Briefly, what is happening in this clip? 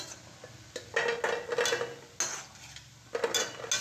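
Moong dal pakoras deep-frying in hot oil in an iron kadai, a steady sizzle with a spoon clinking and scraping against the pan.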